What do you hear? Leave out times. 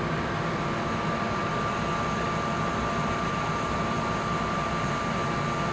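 Steady rushing noise of water circulating through a flow-through ultrasonic cleaning tank running.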